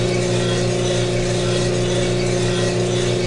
fuji royal coffee roaster
...roasting 1kg coffee beans...entire process
강원도, 대한민국, 24 March 2021, ~09:00